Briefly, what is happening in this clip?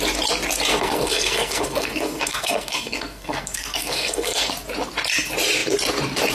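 Close-miked wet eating sounds of noodles in soup: chewing and slurping, with many irregular small smacks and clicks.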